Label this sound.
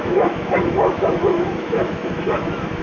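dog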